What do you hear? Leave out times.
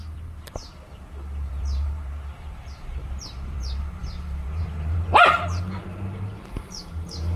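Swallows flying overhead, giving short high chirps that fall in pitch, scattered all through.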